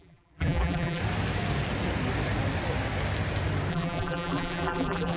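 Heavy monsoon rain falling on a street and pavement, a loud, steady downpour that cuts in abruptly about half a second in.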